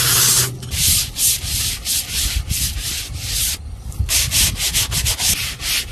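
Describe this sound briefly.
Garden hose spray nozzle hissing as water hits a weathered wooden 4x4 post, alternating with the wet wood being scrubbed in quick back-and-forth strokes.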